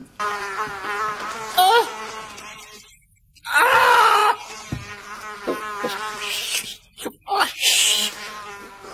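A buzzing that wavers up and down in pitch, mixed with wordless moans and grunts, with a couple of louder sudden bursts about one and a half and three and a half seconds in.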